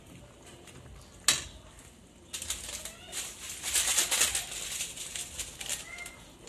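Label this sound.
frying food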